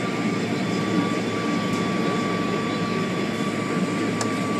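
Automatic car wash machinery running: a steady, even roar with a faint steady whine, and a single click about four and a half seconds in.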